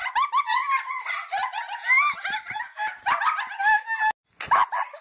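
Girls laughing hysterically in high-pitched shrieks and squeals. The sound drops out for a moment about four seconds in, then the laughter picks up again.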